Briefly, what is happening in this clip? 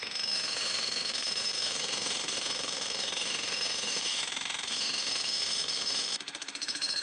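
Electric jackhammers (demolition breaker hammers) chiseling into concrete: a steady rapid hammering with a high whine.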